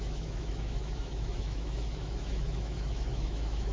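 A loud, steady rumble with an even hiss over it, heaviest in the low end.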